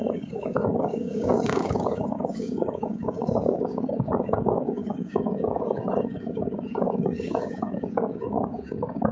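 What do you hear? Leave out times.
Road and cabin noise inside a moving car, with a continual irregular rattling and scraping, as picked up by a dashboard-mounted phone.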